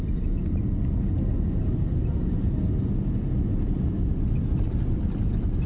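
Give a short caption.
Jet airliner's cabin noise on the runway after landing.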